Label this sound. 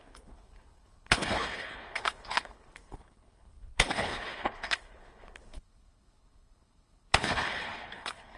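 rifle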